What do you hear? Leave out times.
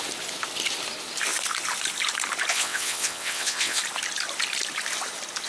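Water trickling in a shallow swamp stream: a steady patter of small drips and splashes.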